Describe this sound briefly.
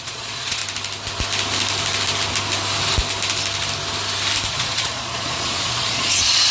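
Vacuum cleaner running steadily with a constant hum and whine.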